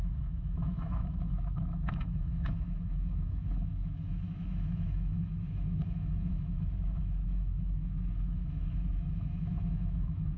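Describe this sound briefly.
Volkswagen Golf Mk2 driving over a rough off-road track: a steady, loud low rumble of engine and running gear, with occasional short knocks and rattles.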